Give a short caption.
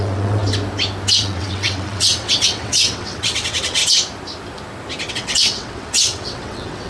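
Eurasian tree sparrows chirping at a seed bowl: many short, sharp chirps, now single, now in quick runs.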